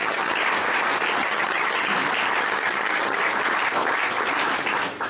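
Audience applauding, steady and sustained, fading out just before the end.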